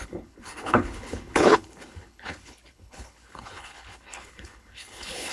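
Paper towel rustling and rasping as a sheet is handled and spread flat on a cutting mat, with short sharp bursts at the start, about a second in and about one and a half seconds in.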